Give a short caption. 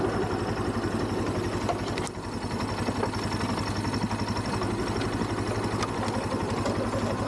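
ATV (quad) engine running steadily at low speed as the machine rolls slowly over snow.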